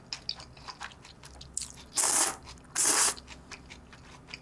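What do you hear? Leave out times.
Eating sounds of spicy cold jjamppong noodle soup.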